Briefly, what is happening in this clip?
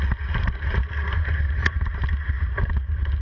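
Mountain bike riding fast down a dirt singletrack, heard through a handlebar-mounted GoPro: a steady deep rumble of wind buffeting and tyres on dirt, with scattered small knocks and rattles from the bike.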